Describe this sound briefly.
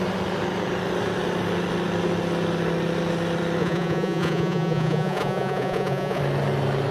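Land Rover TD5 five-cylinder turbodiesel engine running hard under load as the Discovery pulls on a tow strap in deep mud.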